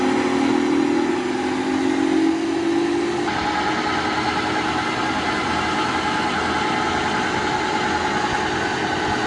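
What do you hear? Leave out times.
Kubota compact track loader's diesel engine running under load with its hydraulic Vail X Series brush cutter spinning, mowing down standing corn.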